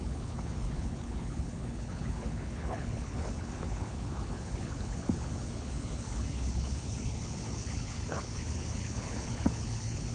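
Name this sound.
cricket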